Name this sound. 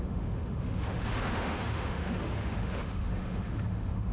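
waves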